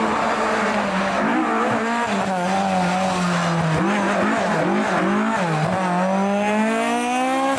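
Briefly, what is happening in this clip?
Historic rally car engines running at high revs on a closed special stage, the pitch climbing under acceleration and dropping at each gear change or lift for a bend.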